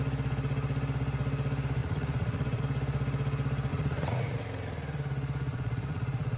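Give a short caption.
Kawasaki Z650RS's 649 cc parallel-twin engine idling steadily just after being started.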